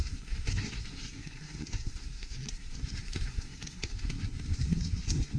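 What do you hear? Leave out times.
Mountain bike riding fast down a dirt trail: a steady low rumble of tyres and wind buffeting the action-camera microphone, with scattered sharp clicks and rattles from the bike over roots and stones.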